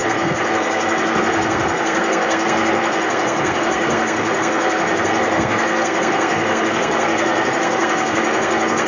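Milling machine end mill cutting a keyway into a steel Tecumseh engine crankshaft, with a steady, rapid chatter that sounds like a Tommy machine gun.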